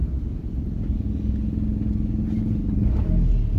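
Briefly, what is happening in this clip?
Engine and road noise inside the cabin of a small car with a Toyota 4E-series 1.3-litre four-cylinder engine, driving along steadily, the level rising and falling a little with speed.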